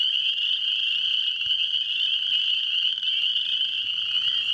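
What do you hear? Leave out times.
A dense chorus of many small frogs calling together, a high-pitched, unbroken wall of calls that holds steady with no pauses.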